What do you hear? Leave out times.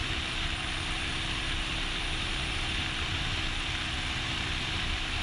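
Motorcycle engine running at a steady cruising speed under heavy wind rush over the microphone.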